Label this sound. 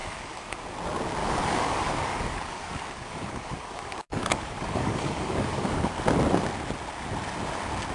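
ocean waves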